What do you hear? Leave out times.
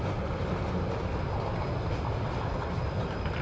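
Union Pacific freight train rolling through a curve: a steady rumble of the cars with wheel flange squeal.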